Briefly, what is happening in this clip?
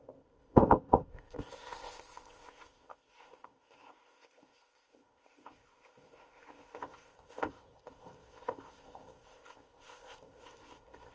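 Gloved hands squishing and kneading a wet minced-meat filling of onion, herbs and raw egg in a metal tray.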